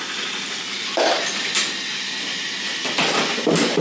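Plastic toy dominoes and balls of a Rube Goldberg machine knocking and clattering as the chain reaction runs: a sharp clack about a second in, another shortly after, then a quick run of clicks near the end.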